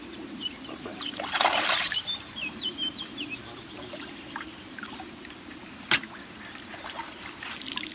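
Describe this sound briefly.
A hooked fish splashing and thrashing at the river surface as it is played on a pole rod, several short splashes.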